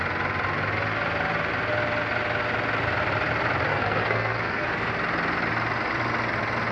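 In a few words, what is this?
tractor engine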